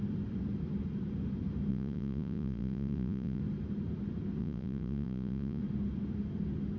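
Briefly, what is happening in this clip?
Steady cabin noise of a Boeing 787-8 in flight, heard from a window seat beside the wing: a deep, even rumble of engine and airflow with a constant low hum, from the GEnx-1B turbofans.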